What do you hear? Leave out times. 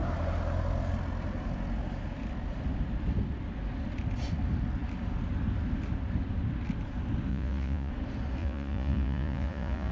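Wind rushing over the microphone of a bicycle-mounted camera while riding on a road.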